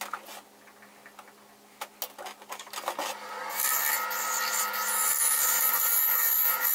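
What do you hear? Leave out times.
Wood lathe running with a steady motor whine while a hand-held turning tool scrapes and cuts the spinning wooden box lid.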